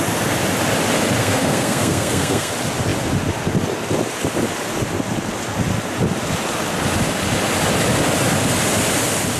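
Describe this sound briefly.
Rough sea waves breaking and washing over rocks along a sea wall. Strong wind buffets the microphone, giving a loud, continuous rush that swells and eases.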